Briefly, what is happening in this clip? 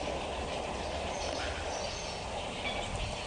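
Outdoor ambience: a steady wash of distant noise and low hum, with a few faint short chirps and ticks scattered through it.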